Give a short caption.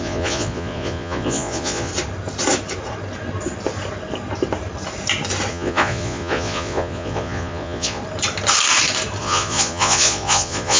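Close eating sounds: chewing fried instant noodles, with small clicks of a fork in the bowl.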